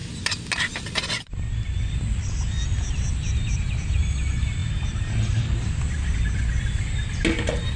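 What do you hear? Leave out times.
Potato slices frying in a wok, a metal spatula clicking and scraping against the pan many times over the sizzle of the oil.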